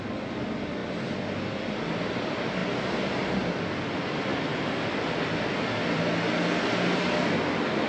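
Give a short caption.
Steady rumbling noise of a vehicle going by, growing slowly louder.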